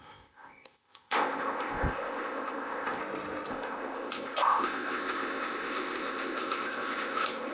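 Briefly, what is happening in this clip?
Strands S32M geared-head drill press switched on.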